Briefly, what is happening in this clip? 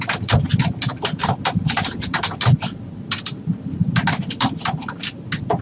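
Computer keyboard being typed on: rapid, uneven keystroke clicks in runs, with a couple of brief pauses.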